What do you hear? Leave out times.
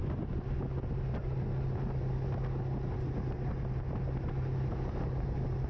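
Ford 7.3 Powerstroke V8 turbodiesel truck running steadily at road speed under a towing load, a constant low drone, with wind buffeting the microphone and road noise.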